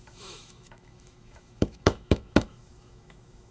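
Four quick sharp knocks about a quarter second apart: a card in a rigid plastic top loader tapped against the table to seat it. A faint sliding rustle comes just before, as the card goes into the holder.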